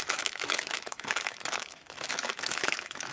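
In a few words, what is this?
plastic wrap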